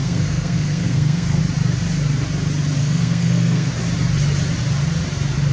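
A steady low mechanical drone, like an engine running at a constant idle.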